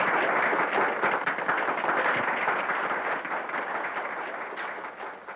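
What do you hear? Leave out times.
A crowd of people applauding.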